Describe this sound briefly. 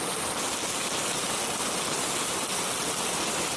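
Heavy rain falling steadily: an even hiss with fine, scattered ticks of individual drops striking a surface.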